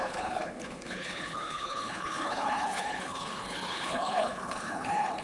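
Several people shouting and calling out at once, in long, drawn-out calls that overlap, with a few sharp clicks in between.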